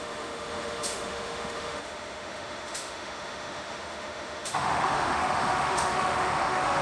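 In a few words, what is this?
diesel locomotive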